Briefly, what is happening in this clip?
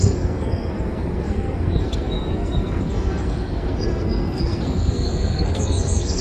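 Birds chirping and calling.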